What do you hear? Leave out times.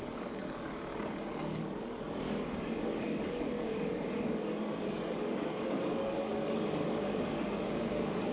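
Rochers-de-Naye cogwheel railcar running downhill, a steady mechanical drone of its motors and rack gearing with a faint high whine.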